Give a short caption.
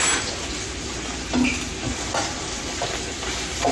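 Scrambled eggs sizzling steadily in a nonstick frying pan, with irregular clicks and scrapes of a spatula stirring and turning them.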